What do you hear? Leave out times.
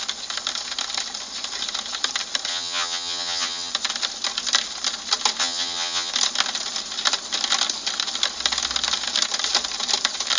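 Steady rain falling on a window pane: a dense, even stream of small drop taps over a soft hiss, holding at the same level throughout.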